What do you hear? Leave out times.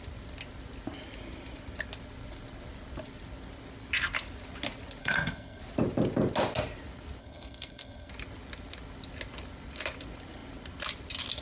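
Scattered clicks and taps of eggs being cracked and separated over a plastic bowl.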